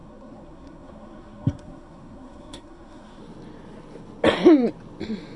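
A woman coughs once, loudly, about four and a half seconds in, with a smaller cough or throat-clear right after it. A light knock comes about one and a half seconds in.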